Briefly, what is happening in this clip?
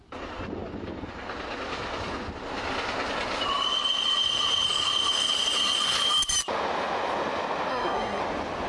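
Steam-hauled passenger train running past close by: a loud rushing of the train that swells.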